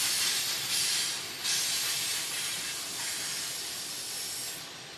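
Freight train cars rolling away along the track: a steady rushing hiss from the wheels on the rails that slowly fades as the train recedes.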